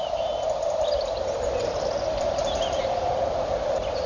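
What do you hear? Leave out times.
Small birds chirping and twittering, with short calls and quick rattling trills scattered through, over a steady background hum.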